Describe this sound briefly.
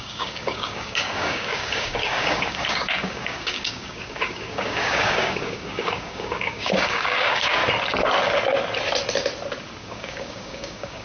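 Close-up mouth sounds of chewing food dipped in cheese sauce: irregular wet smacks and clicks of the jaw and lips.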